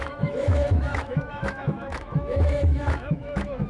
D'habitude, c'est un simple terrain de football sans herbe mais ce lundi matin beaucoup de monde aux vêtements colorés s'est réuni. Les orthodoxes célèbrent Timkat (Epiphanie) depuis la nuit dernière par des prières et des chants. Ce lundi matin, c'est la fin de la cérémonie, des petits groupes se réunissent et chantent. Le premier, de jeunes hommes et femmes jouent successivement du tambour entourés par d'autres femmes et hommes qui chantent a cappella et frappent dans leurs mains. A la fin du son, on entend un autre groupe. Ce sont majoritairement des femmes réunies autour d'un homme qui chante au micro.
Au même moment, à quelques rues plus au Nord, plus de 10.000 personnes (sans doute) sont réunis sur un terrain de foot bien plus grand pour célébrer également Timkat.
Addis Ababa, Ethiopia, January 2015